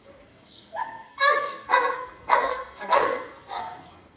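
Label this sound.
dog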